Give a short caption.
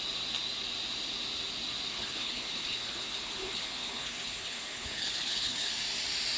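Pulsed TIG welding arc giving a steady hiss.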